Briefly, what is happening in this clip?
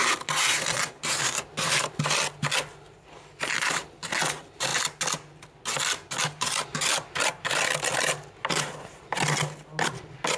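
A plastic card scraping thick, soft frost off the inside wall of a freezer in quick rasping strokes.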